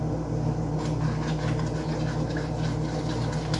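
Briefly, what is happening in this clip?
A dishcloth rubbing a clear cup.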